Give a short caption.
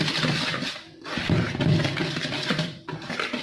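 A wire whisk stirring dry flour in a plastic mixing bowl: a scratchy rustling with light clinks of the wires against the bowl.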